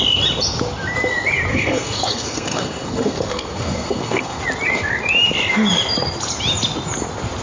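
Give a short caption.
A litter of Weimaraner puppies eating together from metal bowls: chewing, lapping and scuffling, with small clicks and knocks from the bowls. Birds chirp in the background.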